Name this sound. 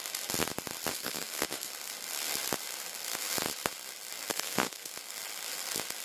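welding arc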